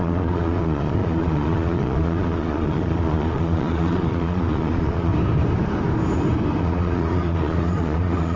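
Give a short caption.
Inside an MTR M-Train electric multiple unit running at speed through a tunnel: a steady loud rumble of wheels on rails and running gear.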